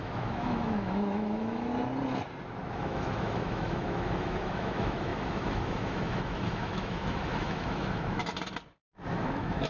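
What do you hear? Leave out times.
BMW M8 Competition's twin-turbo V8 through an FI aftermarket exhaust, pulling ahead of a following car, its pitch rising and falling with the revs over a steady rush of road noise.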